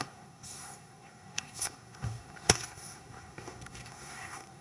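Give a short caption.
Clay poker chips clicking together in a few sharp, separate clicks as a player handles his chip stack.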